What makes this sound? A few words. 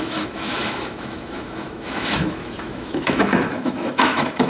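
thread tap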